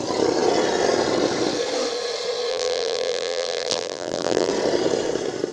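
A bull being slaughtered, letting out one long bellow of about five seconds. A short sharp knock comes just before it.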